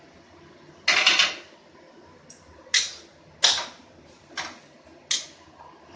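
Metal spatula scraping and knocking against a stainless steel wok while stirring sliced bottle gourd: a longer scrape about half a second in, then four short strokes roughly a second apart. A faint steady hiss from the cooking pan lies underneath.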